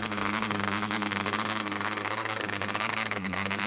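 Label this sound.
model engine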